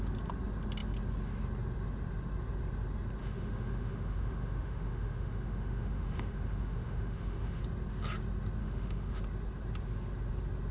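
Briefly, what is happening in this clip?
Steady road and engine rumble inside a moving car's cabin, with a few faint clicks.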